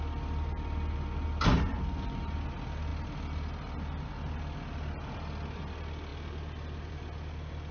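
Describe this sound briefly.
Kubota SVL75-2 compact track loader's four-cylinder turbo diesel engine idling steadily.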